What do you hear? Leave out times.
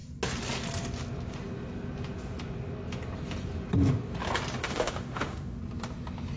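Cooking spray hissing from an aerosol can into a frying pan in a rapid series of short bursts.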